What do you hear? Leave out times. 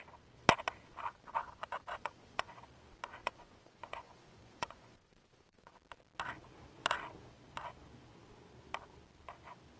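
Cloth towel rubbing a black cat's fur.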